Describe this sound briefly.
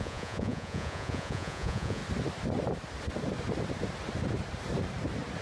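Ocean surf breaking on a rocky shore, a continuous wash, with wind buffeting the microphone in gusts.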